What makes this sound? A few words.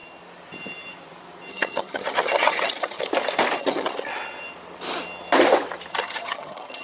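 hammer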